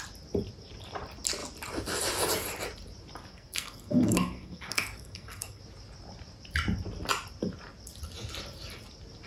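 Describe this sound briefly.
Close-up eating sounds of spicy Korean instant ramen noodles.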